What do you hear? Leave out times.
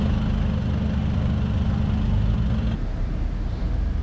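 Steady outdoor street noise with a low rumble of traffic and engines.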